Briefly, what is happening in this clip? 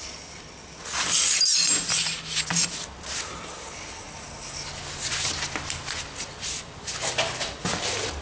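Steel blade being worked by hand with a file or abrasive.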